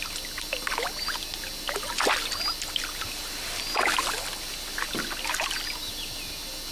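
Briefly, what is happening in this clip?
A hooked fish fighting at the surface beside the boat, splashing and swirling in a few short bursts.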